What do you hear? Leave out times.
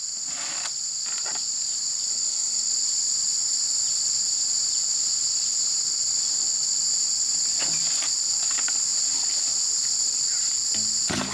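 Steady, loud high-pitched chorus of insects in the streamside vegetation.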